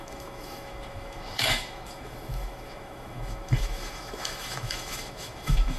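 A sharp metal clink about one and a half seconds in as a fork is set down on the metal griddle tray, followed by soft chewing sounds.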